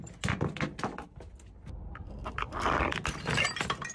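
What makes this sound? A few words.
glass bottle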